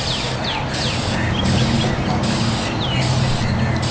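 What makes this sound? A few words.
spray can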